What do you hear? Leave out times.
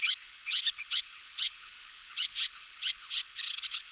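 Little terns calling.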